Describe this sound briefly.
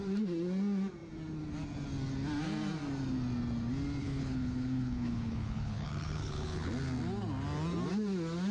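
Kawasaki KX125 two-stroke motocross bike engine being ridden hard around a dirt track. The pitch jumps up and down as the throttle is blipped over bumps and jumps, slides down through a slower stretch.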